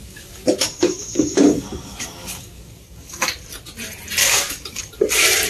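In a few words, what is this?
hand milking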